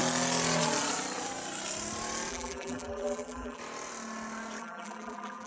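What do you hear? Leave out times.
Saito FG-40 single-cylinder four-stroke gasoline engine and propeller of a 2450 mm Super Decathlon RC model airplane flying past.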